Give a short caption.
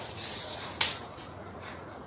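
Plastic slotted litter scoop scraping through clumping cat litter in a plastic litter box, the loose granules rustling and sifting off as a clump is lifted out.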